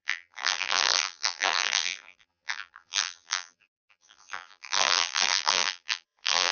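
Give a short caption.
Foil snack bag crinkling and crunching in several bursts as a hand rummages inside it.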